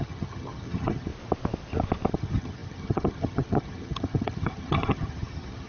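Handling noise from a baitcasting rod and reel worked by hand close to the microphone: a run of irregular sharp clicks and knocks that comes in clusters.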